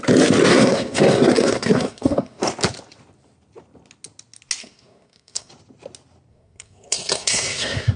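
Rummaging in a tool bag to get a cordless drill out: fabric rustling and metal gear clinking. Then a few scattered clicks, and more rustling about seven seconds in.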